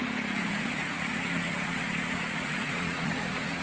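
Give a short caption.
Steady rush of water pouring over a concrete weir into a shallow pool.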